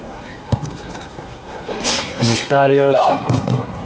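A single sharp kick of a football, heard as one crisp knock about a second in, followed a couple of seconds later by a man's short loud shout.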